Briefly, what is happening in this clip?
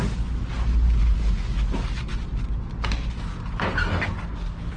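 Styrofoam food trays and plastic gloves being handled as pieces of rice cake are packed: scattered light clicks and knocks, with a couple of short squeaks, over a steady low hum.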